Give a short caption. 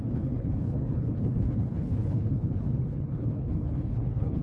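Steady low road and engine rumble heard inside the cabin of a moving Honda Element.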